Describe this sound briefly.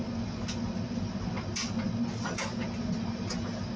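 Light, irregular clicks and taps of fingers handling a phone, over a steady low hum.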